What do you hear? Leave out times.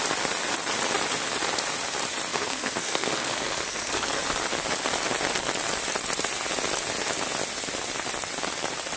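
Heavy rain falling steadily on a wet asphalt road and dense leafy vegetation, a constant even hiss of many drops.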